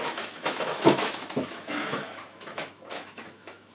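Rustling and crinkling of a plastic bag of play sand being handled, with irregular clicks and a sharp knock about a second in as a plastic funnel and bottle are handled.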